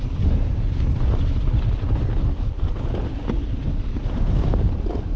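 Steady low wind rumble buffeting an action camera's microphone on a mountain bike riding a rough trail, with scattered short knocks and rattles from the bike over the ground.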